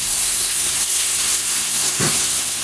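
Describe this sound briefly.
Chicken pieces and sausage slices sizzling on a hot iron sac griddle: a steady hiss of fat frying, with a few faint clicks.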